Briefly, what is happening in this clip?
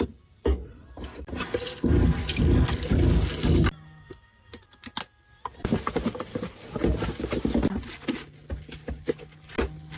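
Water from a camper's kitchen faucet running on and off in short bursts while dishes and cutlery are hand-washed in a plastic basin in the sink, with short knocks and clinks between the bursts.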